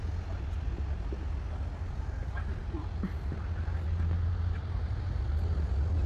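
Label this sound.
traffic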